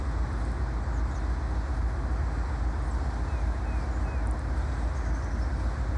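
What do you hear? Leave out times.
Distant diesel freight locomotives, a GE ES44AH and a GE Dash 8-40CW, approaching slowly: a steady low rumble that does not change.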